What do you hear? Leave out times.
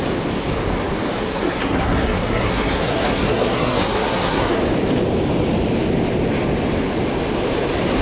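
Ocean surf breaking and washing up a sandy beach in the shallows, with wind rumbling on the microphone.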